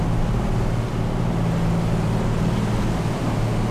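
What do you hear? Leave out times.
Ocean Yachts cockpit motor yacht's engines running steadily underway, a constant low drone, with water rushing along the hull.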